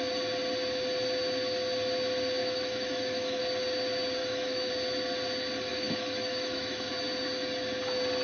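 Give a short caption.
Wood lathe running with a steady whine while a bowl blank is turned.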